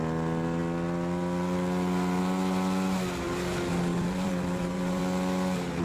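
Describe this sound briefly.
Racing Honda Super Cub's single-cylinder four-stroke engine heard on board at high revs.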